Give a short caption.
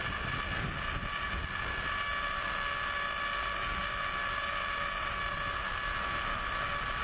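Electric motor and propeller of a Blitz-RC Skysurfer model plane, heard from its onboard camera.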